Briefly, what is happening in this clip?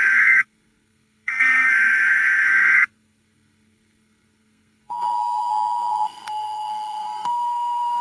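Emergency Alert System test signal.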